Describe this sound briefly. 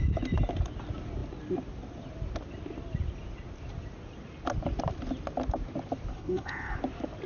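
Wet gill net being pulled and handled in shallow rice-field water, with irregular soft splashes, drips and rustles and a few sharp ticks from the net and water.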